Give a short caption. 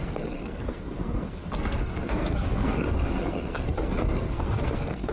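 2016 YT Capra AL 1 mountain bike being ridden along a trail: wind buffeting the microphone over the rolling tyre noise, with frequent sharp clicks and rattles from the bike.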